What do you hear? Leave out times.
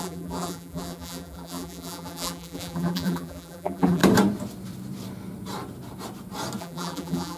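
A marker scratching in repeated short strokes across a bare steel patch panel as an outline is traced onto it, with gloved hands rubbing and shifting the sheet metal.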